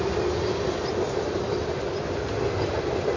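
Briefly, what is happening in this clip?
Loaded crude-oil tank cars of a freight train rolling past steadily, their wheels clattering over the rail joints, with a steady mid-pitched whine from the wheels running under the rumble.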